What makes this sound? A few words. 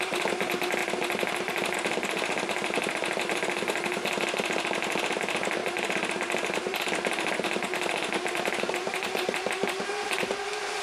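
foam blaster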